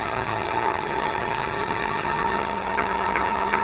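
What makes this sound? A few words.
milling machine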